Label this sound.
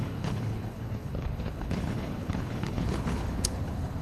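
burning paper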